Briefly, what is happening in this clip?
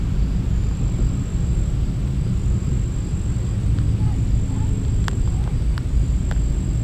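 Outdoor ambience under a steady low rumble.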